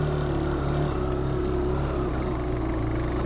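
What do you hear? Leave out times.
ATV engine running under changing throttle while riding a dirt trail, its pitch rising and falling.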